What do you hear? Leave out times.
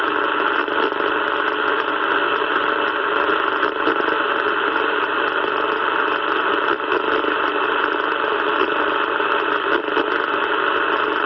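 Steady, even static hiss from a CB radio's speaker on the 27 MHz band, with no one transmitting.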